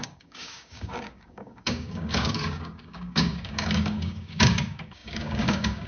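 Pine drawers sliding in and out of a wooden cabinet on roller drawer slides: rolling rumbles from the slide wheels, with several knocks as the drawers close.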